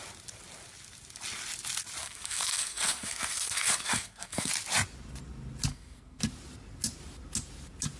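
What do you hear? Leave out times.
Slime being squeezed, stretched and pulled apart by hand, with crackling, tearing and crinkling sounds.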